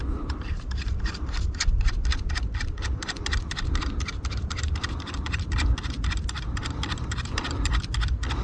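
Rapid, even ratchet clicking, about five or six clicks a second, as a strap anchored to an eye bolt in the rock is tensioned.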